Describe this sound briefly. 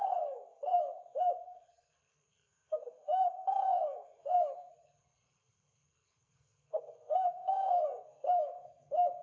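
Spotted dove (tekukur) cooing.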